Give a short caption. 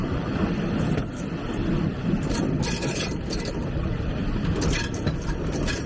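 Railway carriage running along the track: a steady rumble from the wheels and running gear with irregular clicks and knocks.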